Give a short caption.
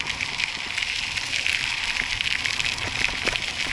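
Mountain bike tyres crunching over a loose gravel road, a continuous crackling full of small clicks.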